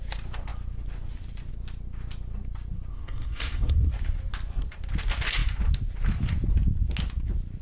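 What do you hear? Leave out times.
Handling noise from a handheld camera being moved around: many short clicks, rubs and scrapes against the device, with some bumps.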